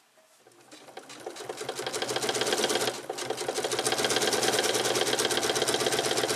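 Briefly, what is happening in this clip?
Electric sewing machine stitching a fabric strip with vinyl tucked inside, with a few light clicks before it starts.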